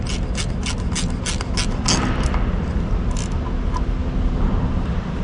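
Half-inch ratcheting wrench clicking in a quick, even run of about three clicks a second as a bolt on a Hale fire pump's VPS assembly is snugged up. Then a lone click, and a sharp metal clink near the end.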